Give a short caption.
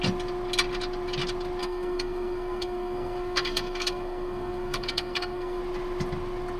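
Steady machinery hum of the space station cabin, with scattered metallic clicks and knocks as a manovacuummeter pressure gauge is fitted onto a hatch and screwed on by hand.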